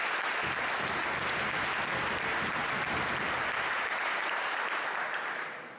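Audience applauding, dense and steady at first, then dying away about five and a half seconds in.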